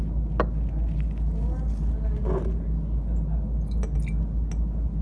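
Light clinks and taps of glass lab bottles and cylinders being handled on a bench, the sharpest one a little under half a second in, over a steady low hum.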